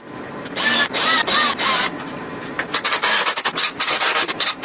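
Cordless drill driving a screw up into the chair's seat bottom in a few short trigger bursts, its motor pitch bending with each pull. After that comes a quick run of scratchy rubbing strokes against the wood.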